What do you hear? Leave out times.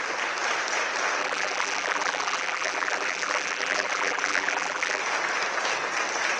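Audience applauding steadily, with a few short calls from the crowd rising over the clapping.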